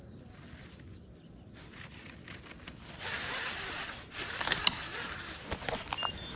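Baitcasting fishing reel handled and worked, with a few sharp clicks a little past halfway, over a steady low rumble.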